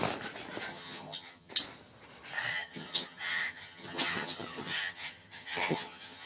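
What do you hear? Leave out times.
Two pugs panting hard in short irregular breaths as they play-wrestle.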